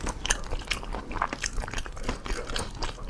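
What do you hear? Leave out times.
Close-miked eating of a whole cooked octopus full of roe.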